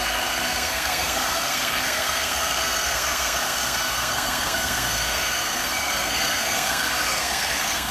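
Corded electric rotary car polisher running steadily while buffing a car's door mirror: a constant motor whine over a rushing hiss.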